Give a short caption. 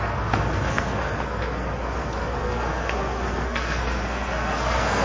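Ice hockey arena ambience during play: a steady rumble and hiss with a few sharp clacks.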